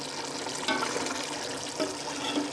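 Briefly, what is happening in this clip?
Mutton and onions in thickening broth bubbling steadily in a metal pot as the water cooks off.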